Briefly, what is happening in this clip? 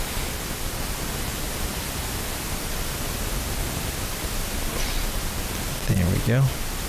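Steady hiss of recording noise.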